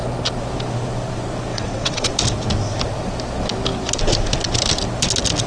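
Computer keyboard being typed on: scattered key clicks, one sharper click about two and a half seconds in, then a quick run of keystrokes in the last two seconds, over a faint steady low hum.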